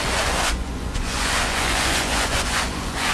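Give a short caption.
Paintbrushes brushed back and forth over bare skin on the neck.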